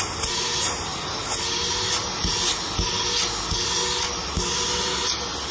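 KYK wet/dry shop vacuum running, air rushing into the hose with a steady motor whine underneath. A few short knocks come from the hose being handled.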